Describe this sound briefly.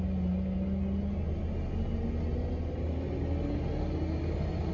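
2017 Alexander Dennis Enviro 200 MMC single-deck bus heard from inside the passenger saloon on the move: a steady low engine and road rumble, with the engine note rising and falling several times as the bus speeds up and slows.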